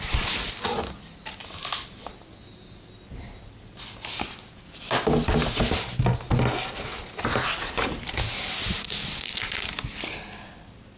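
Paper rustling and crinkling as the pages of an illustrated story book are handled, in a series of crackly rustles that are busiest from about five to ten seconds in.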